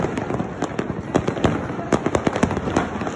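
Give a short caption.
Many fireworks and firecrackers going off at once: a dense, irregular run of bangs and pops over a continuous crackle.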